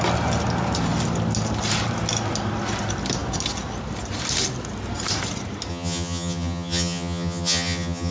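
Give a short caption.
Metal kitchen tongs clicking, clinking and scraping as they toss sauced cauliflower florets on a foil-lined pan, in irregular sharp clicks.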